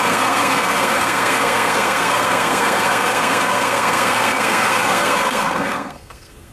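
Electric countertop blender running steadily at speed, blending a green liquid, then switched off about six seconds in and winding down. A single sharp click follows near the end.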